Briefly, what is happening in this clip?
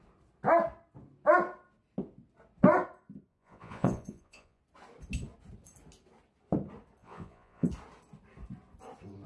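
Dogs, a Labrador and a German Shepherd, barking.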